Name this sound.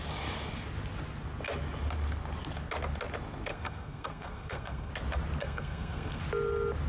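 telephone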